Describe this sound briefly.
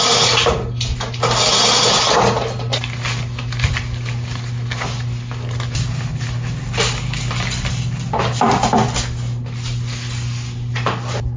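Curtain fabric being handled and hung on a rod.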